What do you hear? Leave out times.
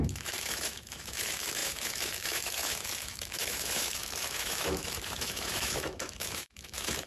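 Plastic snack wrappers crinkling as packs of biscuits and wafers are handled and stacked, with a few sharper knocks as packs are set down. The crinkling breaks off briefly several times.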